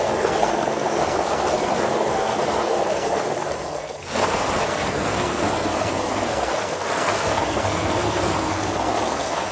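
Jacuzzi Elite Series whirlpool tub's air blower running in its high-and-low pulse mode, steadily churning and bubbling the bath water; the output drops briefly about three and a half seconds in, then surges back.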